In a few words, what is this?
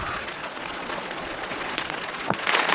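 rain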